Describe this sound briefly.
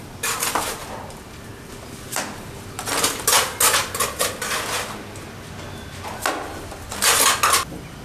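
Mason working mortar with hand tools.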